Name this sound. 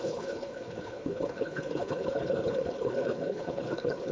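underwater bubbling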